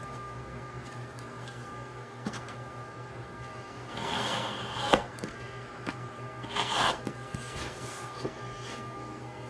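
Folding utility knife drawn through leather along the edge of a template: two short slicing strokes, about four and seven seconds in, with a sharp click as the first one ends. A steady low hum sits underneath.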